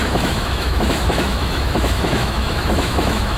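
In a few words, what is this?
freight train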